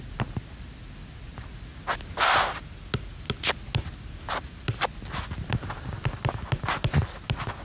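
A stylus tip tapping and clicking on a tablet's glass screen during handwriting: an irregular run of small sharp clicks, sparse at first and coming thick and fast from about three seconds in.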